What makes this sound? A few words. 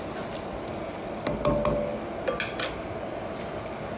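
sizzling pot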